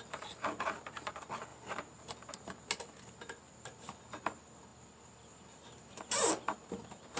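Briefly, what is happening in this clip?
Hands working wires and a bracket into a Craftsman lawn tractor's plastic hood: scattered small clicks, rattles and scrapes, with a handful of louder knocks.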